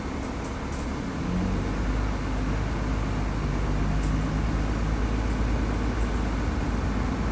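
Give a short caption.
Interior of a 2004 Nova Bus LFS diesel city bus under way.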